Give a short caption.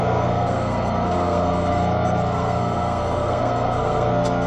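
Steady mechanical hum with several held tones, like a running motor or appliance.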